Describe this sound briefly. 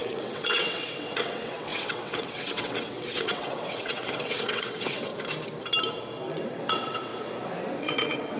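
Steel hand tools clinking and clicking against the lock nuts and jam nut of a heavy-truck wheel hub as the nuts are loosened and taken off. The sounds are scattered knocks and clicks.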